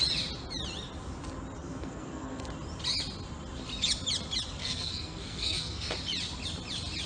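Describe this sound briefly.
Small birds chirping and twittering.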